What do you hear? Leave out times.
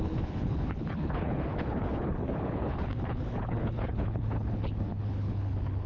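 Kawasaki ZX-9R's 900 cc inline-four engine running at steady cruising revs, heard through a helmet-mounted GoPro.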